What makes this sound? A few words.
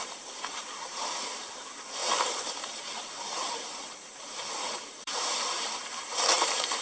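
sliding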